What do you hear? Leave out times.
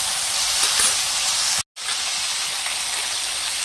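Diced vegetables sizzling in a hot stainless steel kadai.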